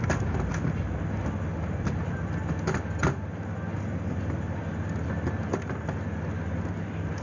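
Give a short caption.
Steady low background hum and rumble.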